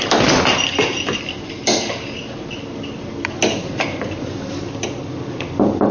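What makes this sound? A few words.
door latch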